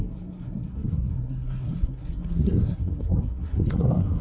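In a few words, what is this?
engine, clatter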